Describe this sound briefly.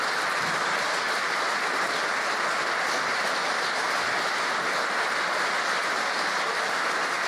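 Audience applauding.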